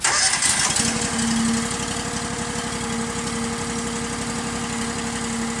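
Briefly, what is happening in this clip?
Small engines of compressed earth block machines starting up and running.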